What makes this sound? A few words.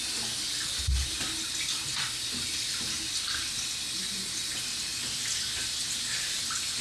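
water tap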